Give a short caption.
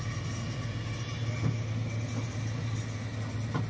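Loaded lorry's diesel engine running steadily as it drives, heard from inside the cab with road noise and a couple of light knocks.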